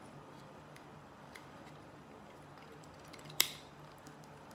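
Small clicks and one sharp metallic click about three and a half seconds in, with another at the very end, from an iPod Classic's steel back case being handled and pressed against its front shell.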